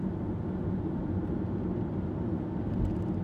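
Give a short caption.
Car engine and tyre noise heard from inside the cabin.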